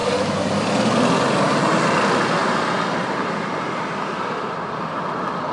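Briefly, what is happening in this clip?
A car passes close by and drives off.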